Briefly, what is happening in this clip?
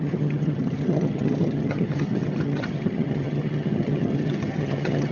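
Triban RC 100 road bike riding along a paved lane: steady tyre and road rumble with small scattered rattles and clicks from the bike.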